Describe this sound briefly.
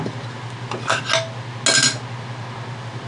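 Metal tin of paste finishing wax being opened by hand: a few sharp metallic clicks as the lid is worked off.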